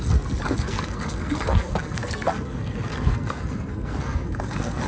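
Water sloshing with scattered small splashes and knocks, over wind rumbling on the microphone.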